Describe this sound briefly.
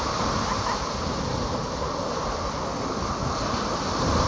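Small Gulf of Mexico waves washing onto a beach in a steady wash of surf, with wind rumbling on the microphone.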